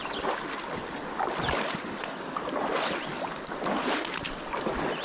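Stream water splashing and sloshing close by, a steady rush broken by many irregular small splashes.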